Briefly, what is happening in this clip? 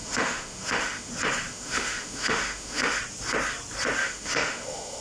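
Kitchen knife slicing a peeled potato into thin half-moons on a bamboo cutting board.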